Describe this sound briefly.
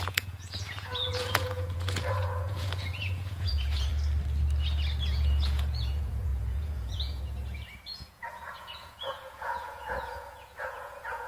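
Birds calling and chirping in woodland.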